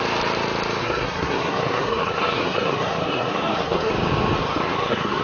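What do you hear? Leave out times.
A small engine running steadily, a constant hum of several tones.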